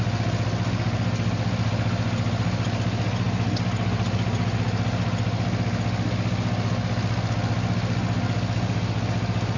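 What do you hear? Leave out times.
Ursus C-330 tractor's two-cylinder diesel engine running steadily under load while pulling a plough, heard from inside the cab.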